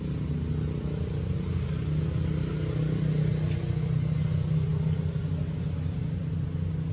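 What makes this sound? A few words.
vehicle engine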